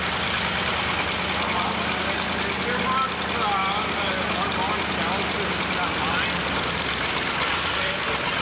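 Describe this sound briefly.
Ford 302 small-block V8, bored .030" over, running with an open, really loud exhaust, its speed rising and falling a few times as the throttle is worked at the carburetor. A knock from the #1 connecting rod, which runs without its bearing, is heard a little through the exhaust.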